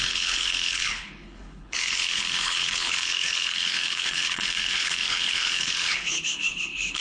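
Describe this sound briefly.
Electric dog grooming clipper running with a steady high buzz as it shaves through a matted coat.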